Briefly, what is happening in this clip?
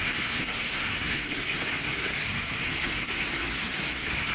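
Steady rain falling on a wet tiled patio.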